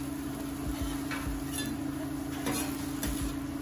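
Sliced onions caramelizing with brown sugar and soy sauce in a frying pan over low heat, sizzling steadily as they are stirred. A spoon scrapes and knocks against the pan a few times, over a steady low hum.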